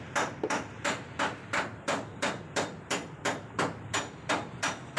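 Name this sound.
hammer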